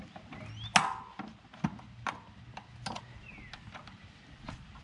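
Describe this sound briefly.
A plastic tire lever and the rubber bead of a mountain bike tire being worked onto a Mavic CrossMax XL Pro rim over a CushCore insert: irregular sharp clicks and knocks with a few short rubber squeaks.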